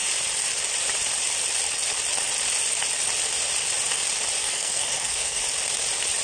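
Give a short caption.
Beef strips sizzling as they fry in hot oil in a kazan.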